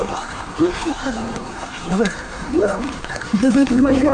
Thalgau, Austria - Walking with refugees II
A group of refugees during a walk from their camp to a church community for an afternoon coffee. This is a regular activity initiated by local volunteers when the first refugees arrived to Thalgau in summer 2015. At the beginning it was mainly Syrians, most of whom meanwhile got asylum and moved to other places, mainly Vienna. The ones remaining are mostly men from Afghanistan and Iraq, who recently got joined by a group from Northern Africa. According to Austria’s current asylum policy they barely have a chance to receive asylum, nevertheless the decision procedure including several interviews often takes more than a year. If they are lucky, though, they might receive subsidiary protection. Despite their everyday being dertermined by uncertainty concerning their future, they try to keep hope alive also for their families often waiting far away to join them some day.
During the last year, the image of refugees walking at the roadside became sort of a commonplace in Austria.